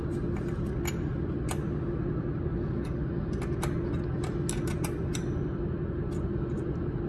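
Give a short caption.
Steady low machine hum with one held tone, and scattered small metallic clicks and ticks as a fibre-cable connector and a wrench are handled against the welding head's metal fittings.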